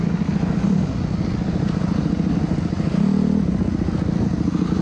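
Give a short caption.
Enduro motorcycle engine running under way, its pitch rising and falling with the throttle, with short revs a few times.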